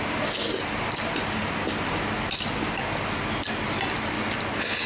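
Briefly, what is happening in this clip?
A person slurping and chewing instant noodles in curry soup.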